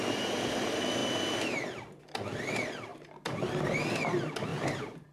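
Electric blender run three times: a steady run of about two seconds, then two short bursts, each time speeding up and winding down.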